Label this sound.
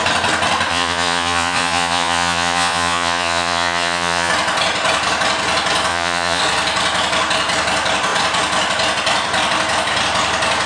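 motorcycle engine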